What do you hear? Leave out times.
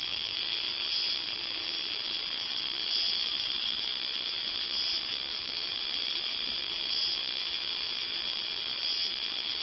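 Night insects calling: a steady high cricket trill.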